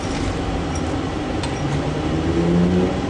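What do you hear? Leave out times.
Steady rushing noise from a stainless all-in-one brewing kettle holding hot wort for the hop stand, with hoses running into the wort, plus a few light clinks as pellet hops are tipped from a glass.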